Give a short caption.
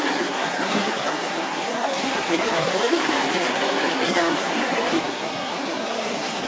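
Steady rush of a mountain trout river flowing over stones.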